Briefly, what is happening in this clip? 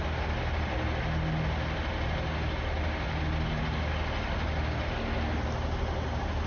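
ScotRail diesel multiple unit's engine running steadily, a low even drone with noisy rumble over it.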